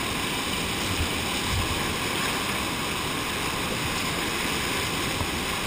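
Rushing whitewater of a river rapid, heard from a kayak in the current as a steady hiss, with a couple of faint low thumps in the first half.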